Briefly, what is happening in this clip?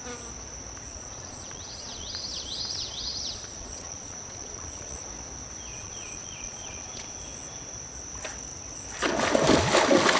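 A steady high-pitched insect buzz.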